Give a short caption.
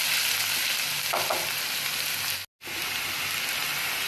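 Sliced onions, green chillies and curry leaves sizzling in oil in a nonstick kadai, with the onions frying until golden. A wooden spatula stirs them, giving a few sharp knocks against the pan.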